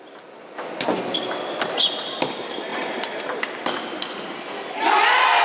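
Table tennis rally: the ball clicks sharply off bats and table several times, with a brief high squeak partway through. About four and a half seconds in, the crowd breaks into loud cheering and shouting as the point ends.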